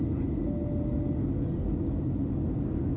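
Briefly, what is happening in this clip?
Steady, deep roar of engine and airflow inside a Boeing 737's cabin, heard from a window seat by the wing as the airliner descends toward landing.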